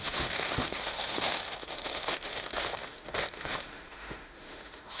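Plastic courier mailer bag crinkling and rustling as it is pulled open by hand, dying down after about three and a half seconds.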